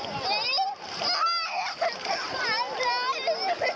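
Many overlapping voices of bathers, with children's high-pitched shouts and calls, over splashing sea water as someone wades through it.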